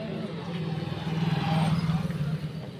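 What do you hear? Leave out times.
A motor vehicle passing by on the road.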